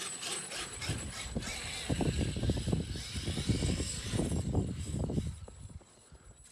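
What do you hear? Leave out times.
Traxxas X-Maxx RC monster truck's brushless electric drive whining and its tyres churning through snow, swelling and fading as the truck speeds around.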